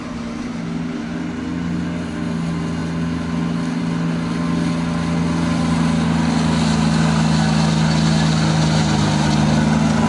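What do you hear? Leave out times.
Gianni Ferrari PG280DW ride-on mower's 28-horsepower engine running steadily under load, with the 3x1 flail deck cutting long grass. It grows louder as the mower comes close.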